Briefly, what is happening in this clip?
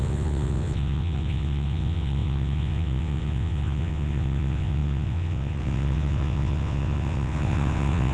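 Engine of a river passenger boat running steadily, heard from on board as a continuous low drone.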